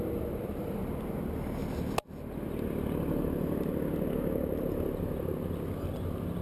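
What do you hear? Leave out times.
Steady low rumble of wind and handling noise on a body-worn action camera's microphone.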